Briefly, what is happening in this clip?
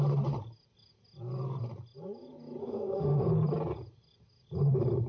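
Male lion roaring in a long bout.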